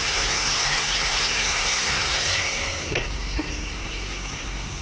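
Snails in their shells sizzling in a frying pan. About three seconds in, a glass pan lid clicks down onto the pan, and the sizzling goes on quieter.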